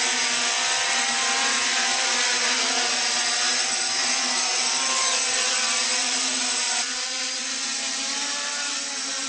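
Quadcopter's four brushless outrunner motors (MT2213 1100 kV) and propellers whirring steadily in flight, with a thin high whine on top. It gets a little quieter about six and a half seconds in.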